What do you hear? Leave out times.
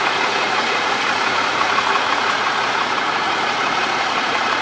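Ram 3500 pickup's 6.7-litre Cummins turbo-diesel engine running steadily as the truck drives slowly out of a garage and across the lot.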